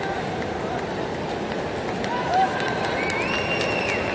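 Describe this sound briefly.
Stadium crowd noise, a steady hum of many distant voices.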